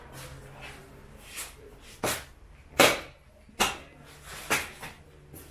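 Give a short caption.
About five sharp knocks and clanks, spaced irregularly, as whole mutton carcasses are shifted on their hooks along a metal rail.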